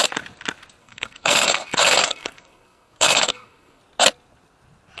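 Airsoft guns firing short automatic bursts, each a quick rattle of a fraction of a second: one at the start, two back to back around one and a half seconds in, another a little past three seconds, then a single shot just after four seconds.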